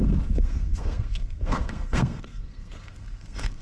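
Footsteps crunching over a beach of loose shells and sand, a few uneven steps that grow quieter in the second half.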